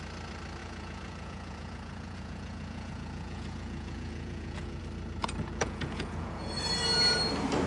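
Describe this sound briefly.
Toyota Dyna truck's engine idling steadily.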